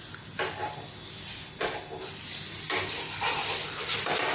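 Slotted metal turner scraping and tapping against a nonstick frying pan as it is worked under a thin pancake to turn it: a few faint, scattered scrapes, the loudest cluster near the end.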